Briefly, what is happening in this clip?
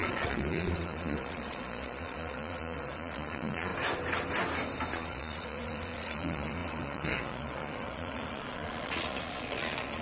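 JCB 205 excavator's diesel engine running steadily.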